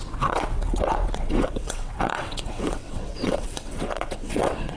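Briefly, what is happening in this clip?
Close-miked crunching and chewing of a white slate bar.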